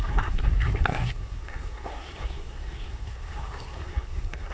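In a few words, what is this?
kayak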